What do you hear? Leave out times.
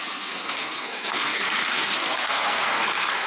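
Battery-powered Plarail toy train running on plastic track.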